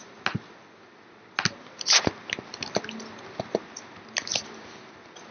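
Irregular computer keyboard and mouse clicks, a handful of separate sharp taps with the loudest cluster about two seconds in.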